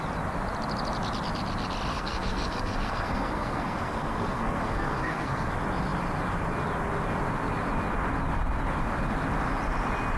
The recording was made on 30. 05. 2022. in Budapest, Liszt Ferenc International Airport. Not the best quality but usable.